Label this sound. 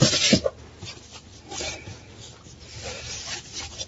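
mailer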